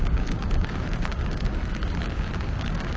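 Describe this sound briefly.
Steady rain falling, a constant hiss dotted with many small raindrop ticks, over a steady low rumble.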